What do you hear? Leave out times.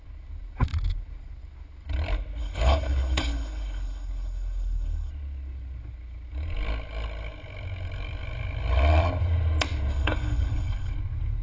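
MINI Cooper R56 (184 hp) with a John Cooper Works exhaust, heard at its twin tailpipes: the engine runs with a low rumble.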